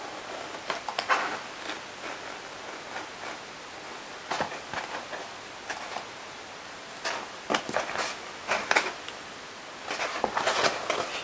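Cutter knife blade slicing through soft polyethylene foam mask parts: faint, irregular scraping strokes in short clusters, loudest about seven and a half to eight and a half seconds in and again near the end.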